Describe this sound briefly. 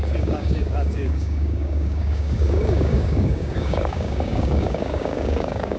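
Helicopter flying low overhead, its rotor beating steadily.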